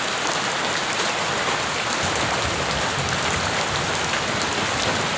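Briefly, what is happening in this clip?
Steady rain splashing onto puddled ground, a dense patter of many small drops.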